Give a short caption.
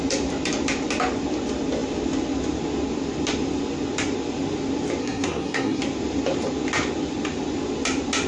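A metal spoon scraping and knocking inside a stainless-steel mixer-grinder jar as thick batter is emptied into a steel bowl, giving irregular sharp clinks. A steady low hum runs underneath.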